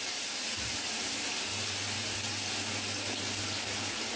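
Freshly added chopped onion sizzling in hot mustard oil in a kadai, a steady frying hiss.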